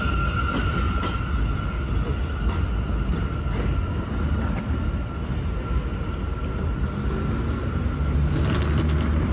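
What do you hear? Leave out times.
R179 New York City subway train running on elevated track.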